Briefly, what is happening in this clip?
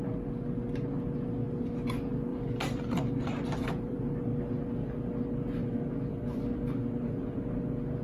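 A steady low hum.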